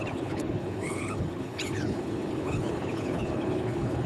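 Car driving noise played back at four times speed: a steady rumble with quick high squeaky chirps every second or so.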